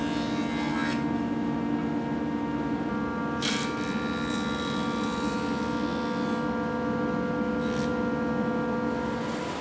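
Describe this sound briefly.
Jointer running with a steady whine while a wooden board is pushed over its cutterhead.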